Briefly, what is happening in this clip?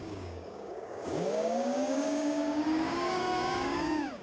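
Chameleon FPV quadcopter's motors and propellers whining, the pitch rising and falling with the throttle.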